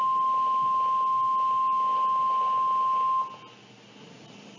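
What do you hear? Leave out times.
NOAA Weather Radio's 1050 Hz warning alarm tone coming from a Radio Shack 12-519 weather radio.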